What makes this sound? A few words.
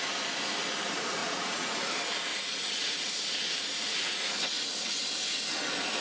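gas torch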